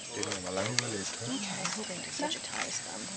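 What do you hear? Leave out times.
Indistinct talk among several people.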